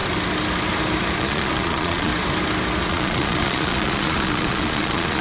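A motor running steadily, an even mechanical hum that does not change.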